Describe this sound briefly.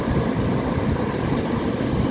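Ocean surf breaking and washing along a beach, a steady rushing noise with a low rumble.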